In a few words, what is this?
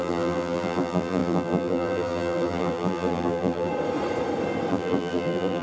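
crossing bell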